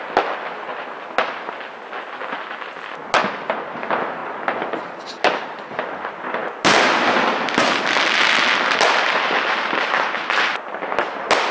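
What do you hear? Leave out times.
Fireworks and firecrackers going off.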